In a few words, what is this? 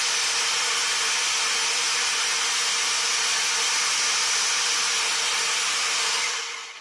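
blender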